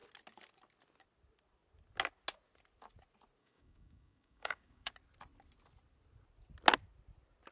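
A handful of sharp, separate clicks and taps at uneven intervals, the loudest about seven seconds in, over a faint low rumble.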